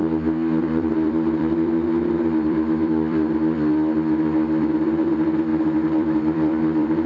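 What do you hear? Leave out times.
A tricopter's electric motors and propellers humming steadily, heard close up from the camera on its frame, the pitch wavering slightly as the throttle changes.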